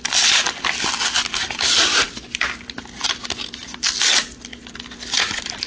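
A trading-card blister pack being torn open by hand: plastic packaging tearing and crinkling in a series of short, irregular bursts.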